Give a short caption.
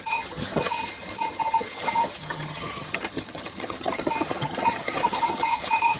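Flock of sheep on the move along a wooden boardwalk: bells clanking, many hooves clicking on the planks, and a few short low bleats.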